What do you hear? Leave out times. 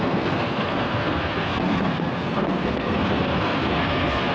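Aerial fireworks shells bursting in a rapid, irregular volley of sharp bangs.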